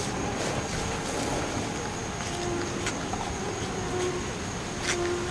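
A few faint, sharp cracks of an ocelot biting into an eggshell, one about three seconds in and another about five seconds in, over a steady high-pitched insect drone.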